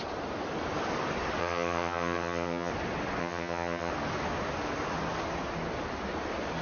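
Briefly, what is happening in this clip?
Steady rushing noise of an outdoor soundtrack ambience.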